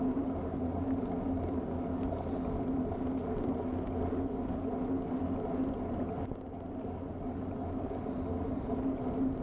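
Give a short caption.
Mountain bike rolling across a wooden boardwalk: a steady, loud rumble of the tyres over the planks.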